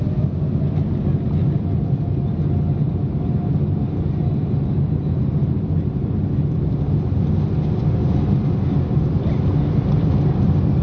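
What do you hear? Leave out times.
Boeing 787-9's GE GEnx engines at takeoff thrust, heard inside the cabin by the wing as a loud steady rumble that grows slightly stronger.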